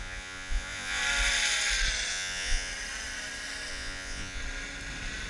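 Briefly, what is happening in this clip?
Wind rumbling on a body-worn action camera's microphone.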